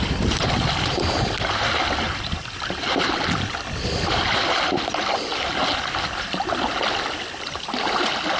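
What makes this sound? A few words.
oars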